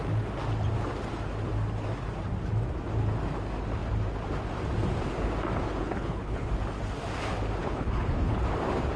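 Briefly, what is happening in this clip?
Wind buffeting the microphone over the steady rush of water along a sailing yacht's hull.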